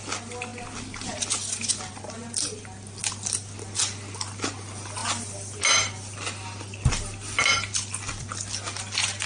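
Close-up chewing of raw cucumber: small wet crunches and mouth clicks, with two louder, sharp crunches a little after halfway through.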